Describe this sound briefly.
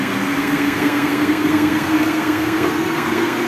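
MP14 automatic metro train departing.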